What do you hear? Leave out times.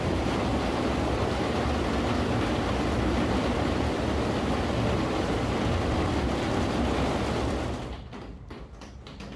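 A workshop power tool runs loudly and steadily.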